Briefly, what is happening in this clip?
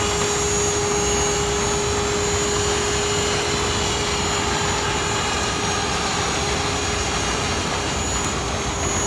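Thunder Tiger Mini Titan 450 electric RC helicopter in flight: the steady whine of its brushless motor and the noise of its spinning rotor over a constant hiss.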